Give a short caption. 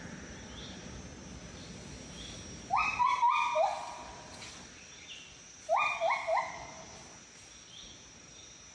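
Birds calling: short, sharp rising whistled notes, some single and some in quick runs of three or four, over a steady high insect drone.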